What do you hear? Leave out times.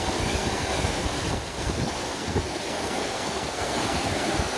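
Tall waterfall, about 50 m high, falling onto rocks and into a pool: steady, dense rushing of water.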